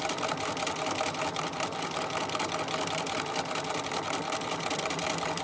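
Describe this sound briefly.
Bernina sewing machine stitching at speed for free-motion quilting, feed dogs down.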